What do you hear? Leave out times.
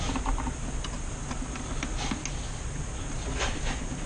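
Scattered small plastic clicks and handling noises as wiring-harness connectors are pushed onto a V8's fuel injectors, with a few sharper clicks now and then.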